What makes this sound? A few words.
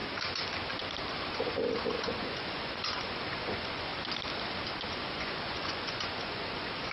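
computer keyboard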